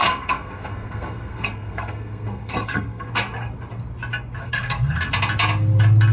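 Small metallic clicks and taps of bolts and a steel hitch receiver being handled against a vehicle frame as the bolts are started by hand. About four and a half seconds in, a steady low hum comes in and gets louder.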